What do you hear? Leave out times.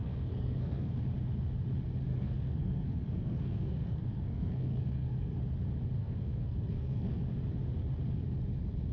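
Honda VF500F Interceptor's 498cc V4 engine running steadily at freeway cruising speed, mixed with a constant rush of wind and road noise.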